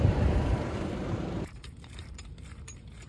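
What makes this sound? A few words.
scissor jack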